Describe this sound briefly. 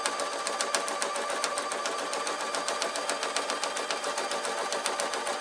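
Electric domestic sewing machine, a Singer, running steadily while stitching a seam through fur and lining.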